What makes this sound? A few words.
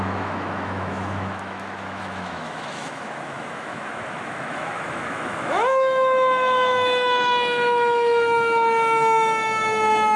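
fire engine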